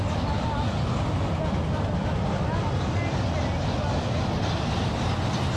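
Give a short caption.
Fairground crowd chatter, many overlapping voices over a steady low rumble.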